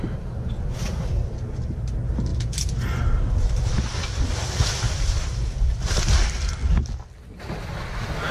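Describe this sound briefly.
Wind rumbling on a helmet-camera microphone, with irregular rustling and crunching of dry palm fronds and climbing gear as the climber moves.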